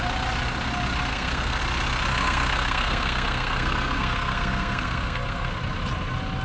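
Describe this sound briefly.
Hyundai HD65 light truck's diesel engine idling steadily: a continuous low rumble with a thin whine above it that wavers slightly in pitch.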